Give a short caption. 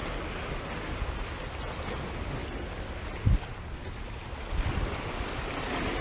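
Small sea waves washing and splashing against a rock breakwater, with wind buffeting the microphone.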